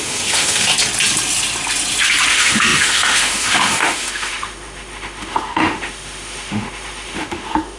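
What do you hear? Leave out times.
Kitchen tap running into a sink, with a frying pan being scrubbed with a sponge and knocking against the sink.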